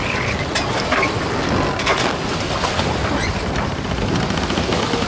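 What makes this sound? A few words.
water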